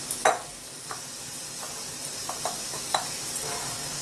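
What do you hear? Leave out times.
Hands kneading soft, olive-oiled wheat dough in a glass bowl: short slaps and squelches of the dough, with knocks of dough and hand against the glass.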